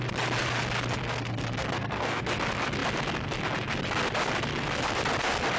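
Motorcycle cruising on the road, heard from on board: a steady engine hum under heavy wind noise on the microphone. The engine hum drops away about five seconds in while the wind noise carries on.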